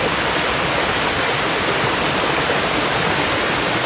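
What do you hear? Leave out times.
Steady rush of water pouring down a waterfall.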